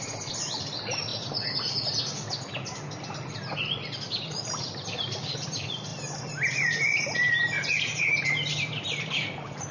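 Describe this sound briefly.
Several wild birds chirping and singing.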